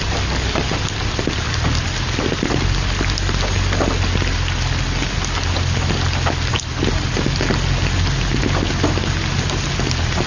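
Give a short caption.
Steady rain falling: an even hiss with many scattered drops tapping, and a few single drops louder than the rest.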